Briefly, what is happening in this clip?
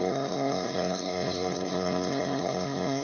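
AC TIG welding arc on aluminum pipe during the root pass: a steady, loud buzz made of many stacked tones.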